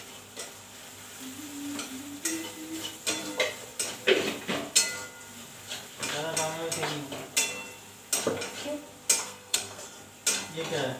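Metal spatula stirring and scraping around a steel kadhai of onions frying for a dal tadka, clinking against the pan at an irregular pace, over a light sizzle.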